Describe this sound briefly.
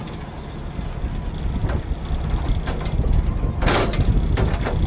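Semi truck running with a steady low rumble, broken by several short hisses of air from the air brakes.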